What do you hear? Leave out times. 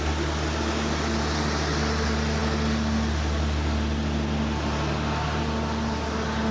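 Wind rumbling on the microphone of a bicycle-mounted camera while riding across a steel bridge deck, with a steady mechanical hum underneath.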